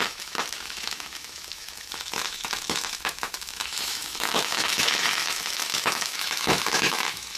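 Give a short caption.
Hot cooking oil at about 200 °C poured from a kettle onto the scored skin of a pig's head, sizzling and crackling with many sharp pops as the skin fries.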